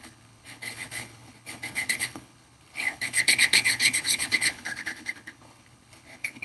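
Black felt-tip marker scribbling on sketchbook paper, colouring in a shape with quick back-and-forth strokes. The faint scratching comes in several bursts with short pauses between them, the longest burst in the middle.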